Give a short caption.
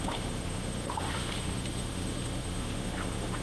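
Water trickling and dripping from kayak paddle blades, with small scattered splashes as an inflatable kayak is paddled along a slow river, over a steady low hum.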